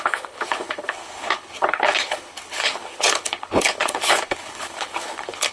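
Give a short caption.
Pages of a handmade tea-infused paper journal being leafed through and handled: a run of short, irregular papery rustles and flicks with small clicks.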